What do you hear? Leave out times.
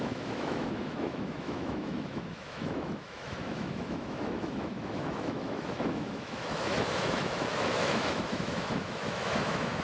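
Surf breaking on a rocky shore, with wind buffeting the microphone; the wash swells and eases in long surges.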